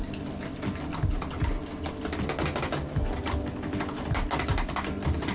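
Wire whisk beating eggs and crème fraîche in a plastic tub: rapid clicking and tapping of the tines against the plastic, growing faster and louder about halfway through.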